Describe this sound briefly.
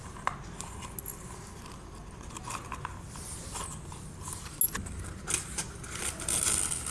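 Hands handling paper and plastic packaging and a small jewellery box: scattered rustling and light clicks.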